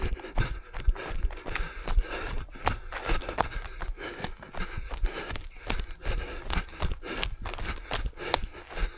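An orienteer's running footfalls on the forest floor, quick and regular at about three strides a second, with his hard breathing between them.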